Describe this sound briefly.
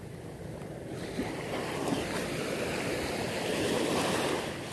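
Surf breaking and washing up a beach in rising and falling surges, three in all.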